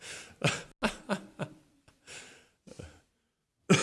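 A man's stifled laughter through a hand held over his mouth: short separate bursts of breath and voice about a second apart, with a louder burst near the end.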